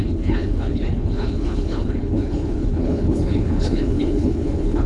Berlin-Friedrichshain, Berlijn, Duitsland - 1 minute S-Bahn trip.
1 minute S-Bahn trip from Treptower Park to Ostkreuz. Binaural recording.
13 September 2012, 23:15